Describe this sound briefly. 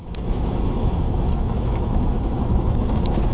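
Dashcam audio inside a moving car.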